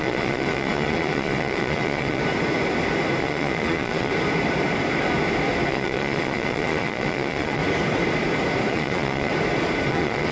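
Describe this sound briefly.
Steady cabin noise of a Boeing 737-800 airliner in cruise, heard inside the cabin: the even drone of its jet engines and the rush of air along the fuselage, with a faint steady high tone running through it.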